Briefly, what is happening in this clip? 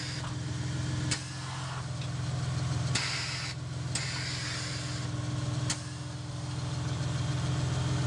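Car engine idling steadily while the front air-suspension bags are worked.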